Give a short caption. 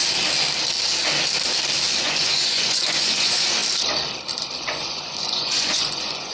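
K'NEX plastic model of an octopus fairground ride running, its plastic gears and parts clicking and rattling steadily.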